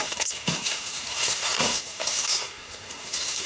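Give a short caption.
Handling noise from assembling a patio umbrella: scattered clicks, knocks and rustles as the plastic hub and aluminium ribs are fitted.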